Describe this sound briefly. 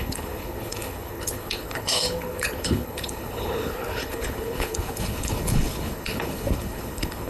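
Fingers scraping and tapping on stainless steel bowls, with scattered light clinks.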